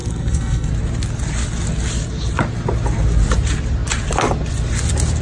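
Hand pruners snipping greenery stems, two short sharp snips with the louder one about four seconds in, amid the soft rustle of leatherleaf fern fronds being handled, over a low steady hum.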